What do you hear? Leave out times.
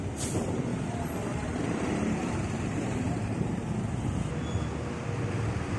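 Hino GrandEcho 2 bus driving past and pulling away with its engine running, over steady street traffic.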